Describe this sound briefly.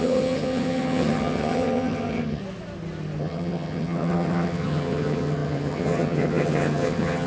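Several autocross race cars' engines running hard around a dirt track, overlapping, their pitch rising and falling as the cars accelerate and lift off.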